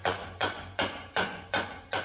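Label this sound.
exhaust silencer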